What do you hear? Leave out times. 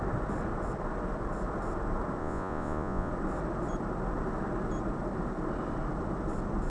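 Car driving along an expressway, heard from inside the cabin: a steady rumble of tyre and engine noise with small swells.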